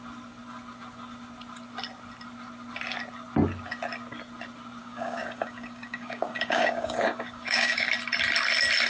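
A drinking glass knocked once on a hard surface, then a plastic straw stirred around inside the glass, clinking and rattling against it more and more busily toward the end.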